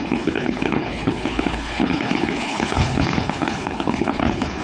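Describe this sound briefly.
Aerial fireworks display: shells bursting one after another, with bangs and crackling in a near-continuous barrage.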